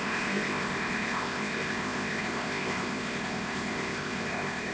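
Mazerustar planetary centrifugal mixer spinning a sealed mixing cup at 2000 rpm, a steady machine hum with a strong low tone.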